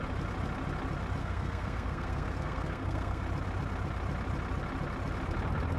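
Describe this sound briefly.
Cummins V504 naturally aspirated V8 diesel of a 1982 Ford Cargo 1517 idling through a nearly straight-piped twin exhaust, warming up after a cold start.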